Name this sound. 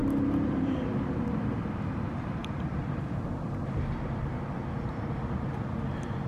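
traffic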